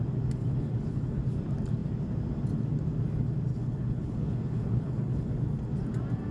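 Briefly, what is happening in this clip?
Steady cabin noise of an Airbus A330 airliner descending on approach to land: engine and airflow noise heard from a window seat over the wing, a constant low rumble.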